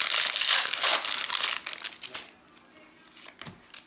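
Trading-card pack wrapper being torn open and crinkled by hand: a loud crackling rustle with a few sharp crackles over the first two seconds. It then dies away to faint ticks of the cards being handled.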